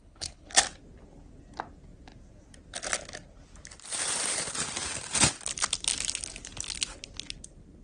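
A few sharp clicks and taps, then a longer stretch of crinkling and rustling from a thin disposable plastic piping bag as it is filled with cream and handled.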